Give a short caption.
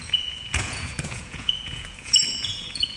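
Handballs bouncing several times on a wooden sports-hall floor, mixed with short high squeaks of sneakers as players run and cut.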